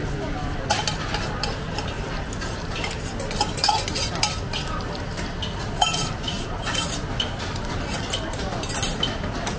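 Beaten egg sizzling as it fries in hot oil in a metal wok, with a fork stirring and scraping in the pan and sharp metal clinks against the wok and a steel cup, a few of them about a second in and around four, six and nine seconds.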